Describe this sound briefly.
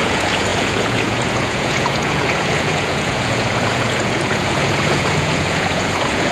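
Fast-moving creek current flowing steadily: an even rush of water.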